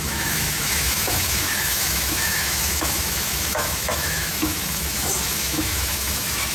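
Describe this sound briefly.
Chopped onions and tomatoes frying in an iron kadai, sizzling steadily while being stirred with a perforated steel ladle that scrapes and clinks against the pan a few times.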